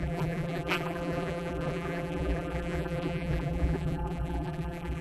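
Isuzu 6HE1 inline-six diesel engine of a 1998 Isuzu Forward truck idling steadily.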